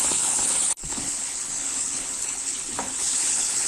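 Diced pumpkin sizzling as it fries in a hot frying pan: a steady hiss that drops off sharply about a second in, then carries on a little quieter.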